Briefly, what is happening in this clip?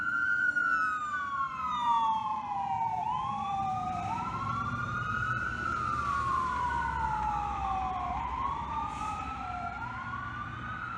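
Emergency vehicle sirens on a fire engine and ambulance responding to a call.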